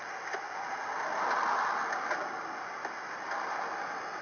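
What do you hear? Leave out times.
Dashcam recordings of car road and engine noise, heard from inside the cabin, with a few sharp knocks.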